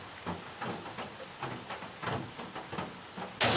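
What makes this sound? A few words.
rifle shot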